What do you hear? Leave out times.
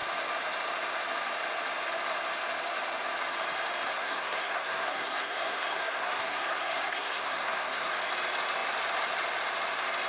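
Diesel engine of a 1980 Freightliner dump truck running steadily while the hydraulic hoist raises the dump bed.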